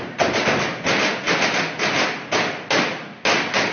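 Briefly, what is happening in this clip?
Percussion ensemble playing on a row of galvanized metal trash cans. It opens with spaced, accented hits separated by short gaps.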